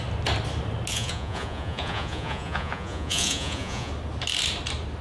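Ratchet and socket clicking in a few short bursts of strokes as a spark plug is snugged down into an outboard engine's cylinder head.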